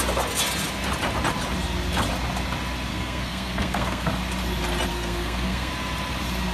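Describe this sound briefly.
Old Mack rear-load garbage truck's diesel engine running steadily while the Leach body's cart tipper is worked.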